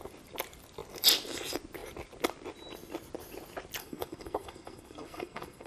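Close-miked mouth sounds of a bite of pizza being chewed: crisp crust crunching and wet mouth clicks throughout, with the loudest crunch about a second in.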